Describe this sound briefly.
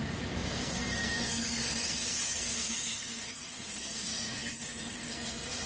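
Double-stack intermodal freight train rolling past at close range, steel wheels clattering over the rail with thin high-pitched wheel squeal coming and going.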